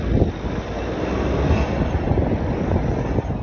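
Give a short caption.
Honda Civic 1.0-litre turbocharged three-cylinder engine breathing through a K&N high-flow panel air filter.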